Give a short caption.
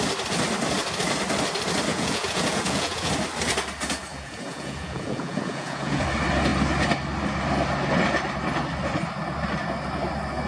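Garib Rath express train hauled by an electric locomotive passing at speed.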